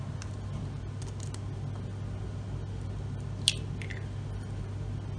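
An egg cracked open over a small stainless steel pot: one sharp crack about three and a half seconds in, then a fainter crackle as the shell is pulled apart. A steady low hum sits underneath.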